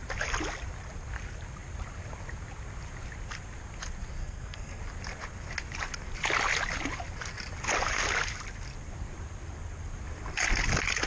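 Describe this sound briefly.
Water splashing and sloshing in shallow water at the river's edge.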